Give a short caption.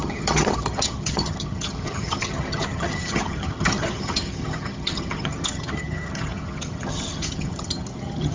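Two people eating rice and curry with their hands from metal plates: chewing and mouth sounds, with many small, sharp clicks of fingers and food against the plates, over a low steady hum.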